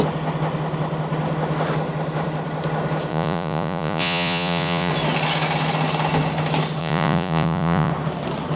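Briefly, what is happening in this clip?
Jelcz 120M/3 city bus heard from inside the passenger cabin while under way: a steady engine hum with body rattle.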